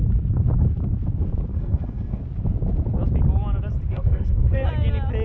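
Wind buffeting the microphone of a camera carried aloft on a parasail, a steady heavy low rumble. A person's voice rings out briefly twice in the second half.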